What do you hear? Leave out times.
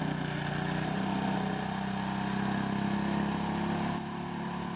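Sears 600 garden tractor's engine running under load as the tractor pushes dirt with its front blade, its pitch wavering and rising.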